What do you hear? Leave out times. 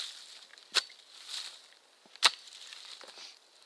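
Shovel chopping into packed clay soil.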